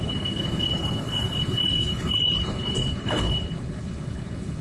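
Sydney Trains Waratah double-deck train's door-closing warning: a high-pitched tone sounds while the sliding doors close, and they shut with a thud about three seconds in. A low rumble from the stopped train runs underneath.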